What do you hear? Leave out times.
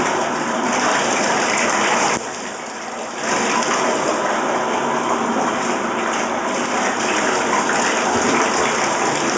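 Bath tap running steadily into a tub where a wet dog is being rinsed.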